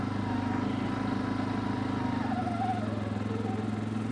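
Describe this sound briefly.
2023 CFMoto CForce 500 ATV's single-cylinder engine running as the quad pulls away and turns a tight circle in two-wheel drive.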